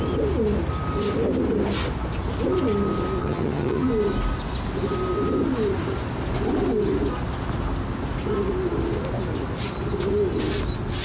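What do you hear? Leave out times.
Domestic pigeons cooing continuously.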